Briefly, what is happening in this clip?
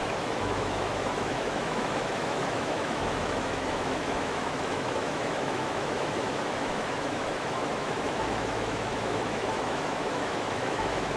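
Steady rush of a stream cascading over rocks, an even waterfall noise that holds at one level throughout.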